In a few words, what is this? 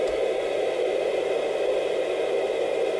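radio static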